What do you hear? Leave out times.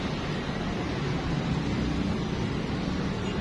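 Egg batter and noodles sizzling in hot oil in a takoyaki pan, over steady road-traffic noise.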